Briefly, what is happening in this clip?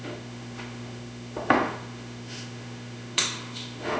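Small sheet-metal patch pieces and pliers clinking and tapping against a steel car fender as the patches are fitted to the wheel-arch opening: about half a dozen short, sharp clicks at irregular intervals.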